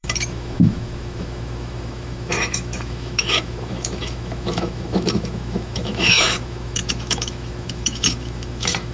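A hard plastic RC crawler bumper and its small screws being worked with a hex driver and handled on a workbench: scattered clicks, scrapes and rubbing in short bursts, the longest near the middle and near the end.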